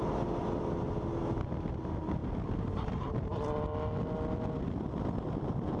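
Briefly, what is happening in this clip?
Motorcycle engine running at road speed under heavy wind noise on a helmet camera, its pitch falling and rising as the rider changes speed.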